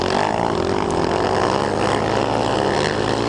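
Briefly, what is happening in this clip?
Honda TRX450R quad's single-cylinder four-stroke engine heard from on board at racing revs, its pitch rising and falling again and again as the rider accelerates, shifts and backs off.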